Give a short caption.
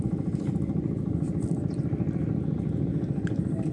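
An engine running steadily, a low even drone, broken by three brief dropouts in the audio.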